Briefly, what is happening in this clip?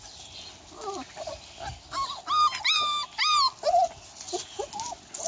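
German Shepherd puppies yelping and whimpering in play, in short high-pitched arching squeals.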